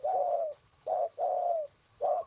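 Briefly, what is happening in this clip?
Spotted doves cooing.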